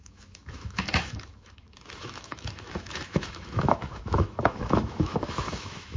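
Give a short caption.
Scissors cutting along the edge of a plastic poly mailer in a quick run of snips, the plastic film crinkling.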